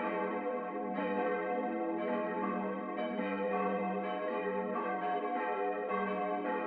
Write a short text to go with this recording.
Sound Recordings of Church Bells from Evangelical Reformed Church in Hameln.